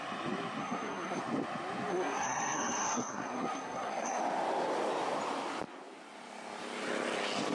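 Steady road-traffic noise, swelling as a vehicle passes near the end.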